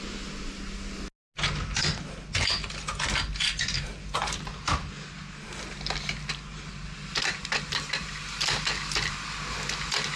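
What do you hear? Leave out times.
Close handling noise: plastic yogurt cups and Lego train parts clicking, tapping and knocking as they are handled and set onto a Lego wagon.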